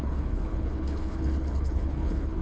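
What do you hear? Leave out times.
A vehicle's engine running steadily, heard from inside the cab as a deep, even rumble with a steady hum over it.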